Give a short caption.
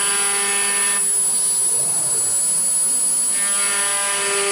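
CNC wood router with a 9 kW HSD spindle.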